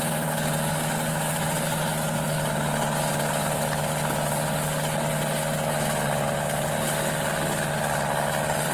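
Yanmar AW82 combine harvester's diesel engine, fitted with a Hyundai turbocharger, running hard at a constant speed while cutting rice. It is a loud, steady drone with a fixed pitch.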